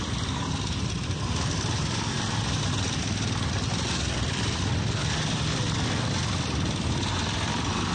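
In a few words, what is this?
small engine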